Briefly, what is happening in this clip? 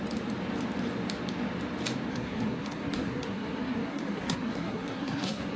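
Scattered faint metallic clicks and ticks of an Allen key turning the screws out of a Walther Rotex RM8's regulator and fill-assembly block, over a steady low hum.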